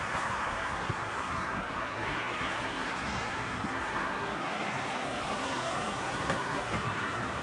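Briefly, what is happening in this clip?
Steady roar of an approaching Airbus A330-300 airliner's jet engines on final approach, heard against outdoor traffic and wind noise, with slow swells.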